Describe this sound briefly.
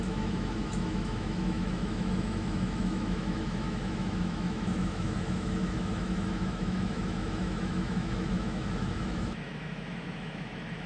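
Steady machine hum from a Hurco VM5i CNC machining centre.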